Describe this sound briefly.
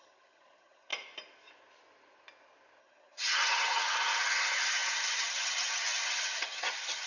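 Blue-dyed beaten egg sizzling and bubbling loudly in a hot oiled frying pan.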